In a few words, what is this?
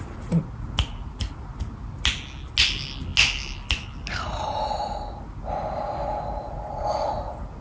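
finger snapping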